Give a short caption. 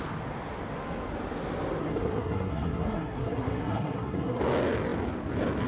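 F-16 jet flying a low display with its afterburning turbofan engine running, a loud steady rush of jet noise.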